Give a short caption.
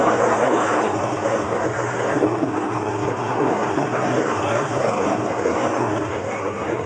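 Several dirt-track stock cars' engines revving and running as they race round a dirt oval, heard together, their pitch rising and falling with the throttle.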